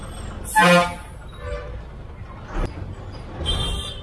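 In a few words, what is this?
bus horn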